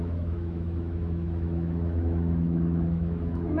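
A steady low drone made of several held tones, without a break.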